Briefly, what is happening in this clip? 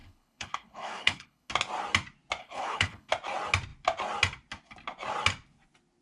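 Sliding blade head of a Cricut paper trimmer run back and forth along its rail about a dozen times in quick strokes, scoring a fold line into cardstock.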